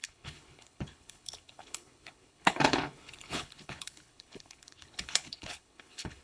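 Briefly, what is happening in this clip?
Plastic laptop battery pack case being pried apart with a screwdriver: irregular sharp clicks, snaps and cracks as the glued seams give way.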